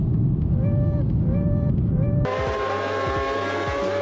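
A low, steady airliner cabin rumble, cut off abruptly about halfway through by a sportbike engine held at high revs during a burnout, with the rear tyre squealing and smoking.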